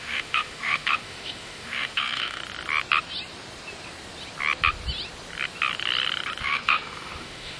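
Frogs calling: short, high calls that come in clusters of a few notes, with pauses between the bouts.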